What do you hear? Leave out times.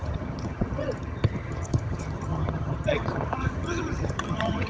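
Football being kicked and bouncing on artificial turf: several sharp thuds scattered through, between players calling out to one another across the pitch.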